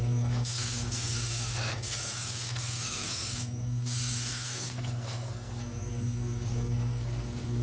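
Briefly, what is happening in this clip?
Compressed-air touch-up spray gun hissing in repeated bursts as the trigger is pulled and released, laying on heavier coats of candy paint.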